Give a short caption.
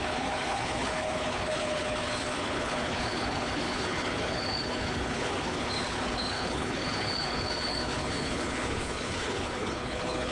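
Freight train wagons rolling past continuously, with steady high-pitched wheel squeal over the rumble of the wheels on the track.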